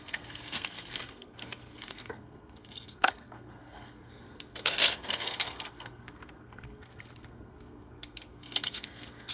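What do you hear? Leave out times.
Craft vinyl decal and clear transfer tape being handled on a glass craft mat: bursts of peeling and crinkling as the tape and paper backing are pressed and pulled apart, with scattered sharp taps and clicks.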